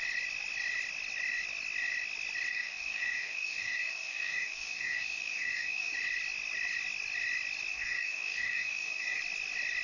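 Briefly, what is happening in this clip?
Night insect chorus.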